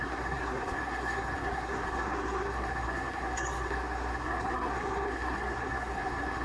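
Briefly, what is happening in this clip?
Vanguard CA6250C engine lathe running steadily: a low hum with a steady gear whine from its geared headstock.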